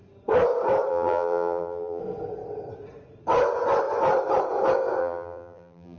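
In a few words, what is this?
dog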